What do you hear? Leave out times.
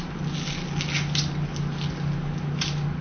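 A knife cutting and peeling meat and sinew away from an elk hindquarter, making scattered short wet slicing and squishing sounds over a steady low hum.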